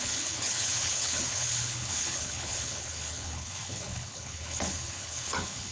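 Tomato masala sizzling in a metal pot while a plastic spatula stirs through it, the stirring loudest in the first couple of seconds. Two short sharp knocks near the end.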